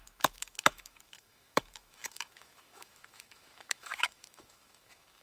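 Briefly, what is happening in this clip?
Folding pruning saw cutting through a wooden branch in rapid back-and-forth strokes that grow louder.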